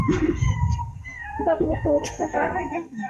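A drawn-out, high-pitched call about a second long, falling slightly in pitch, followed by voices speaking.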